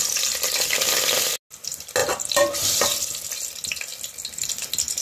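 Garlic and scallion sizzling in hot oil in an aluminium pressure-cooker pot while a spoon stirs them, with a few knocks of the spoon against the pot about two to three seconds in. The sizzle cuts out for a moment about one and a half seconds in.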